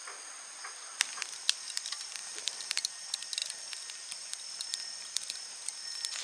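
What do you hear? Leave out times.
Insects trilling steadily, in several high tones without a break.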